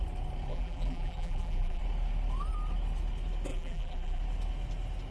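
Steady low rumble of a car's engine and tyres on the road, heard from inside the cabin of the moving car. A brief, faint high tone sounds about halfway through.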